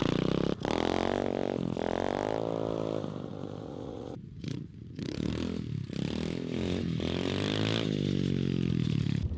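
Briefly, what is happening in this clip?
SSR 125 pit bike's four-stroke single-cylinder engine revving up and down over and over as it is ridden.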